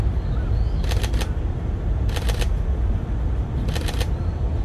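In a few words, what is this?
clicking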